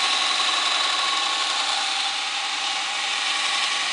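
Belt grinder running steadily with a forge-welded layered steel billet held against the belt, a constant grinding hiss with a held whine in it, taking off the billet's delaminated edge.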